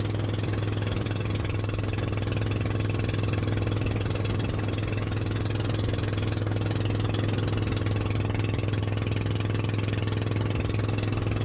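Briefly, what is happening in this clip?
Engine of a motorized outrigger boat (bangka) running steadily.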